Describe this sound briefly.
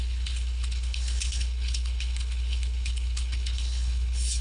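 Typing on a computer keyboard: scattered keystrokes in short irregular runs, over a steady low electrical hum.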